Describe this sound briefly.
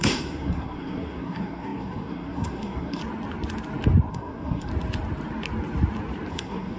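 Hands pressing and handling a small stuffed squishy made of paper and clear tape.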